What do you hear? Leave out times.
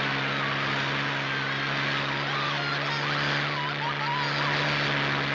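Film-soundtrack car sounds: an engine running with wavering tyre squeals.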